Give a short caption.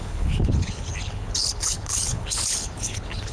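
A small flock of European starlings calling while feeding on the ground.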